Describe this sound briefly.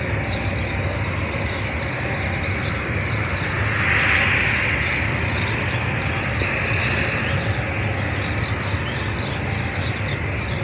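Distant jet airliner taxiing.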